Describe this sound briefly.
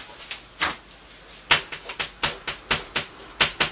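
Chalk writing on a blackboard.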